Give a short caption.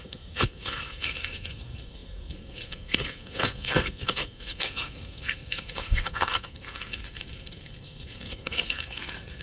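Glossy slime being squished and stretched by hand, with sticky clicks, crackles and small popping sounds.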